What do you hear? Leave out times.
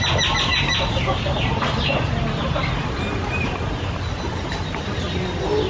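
Chickens clucking.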